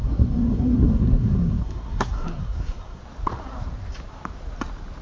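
Low rumble of wind on the microphone, then several sharp, separate taps of a tennis ball bouncing on the hardcourt while the receiver waits for the serve.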